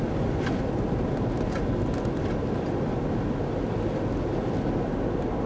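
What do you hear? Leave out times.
Steady road and engine noise heard from inside a moving car, with wind rushing past.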